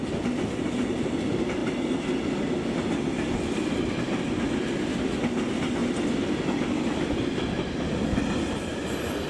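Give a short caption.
Freight train rolling past at close range: a steady rumble of wagon wheels on the rails, with sharp clicks from the wheels.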